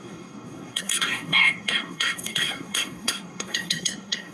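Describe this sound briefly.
Plastic spoons tapping and scraping on a ceramic plate and a small metal eyeshadow pan while crushed eyeshadow powder is scooped in. The clicks are irregular and come in quick clusters with short pauses between.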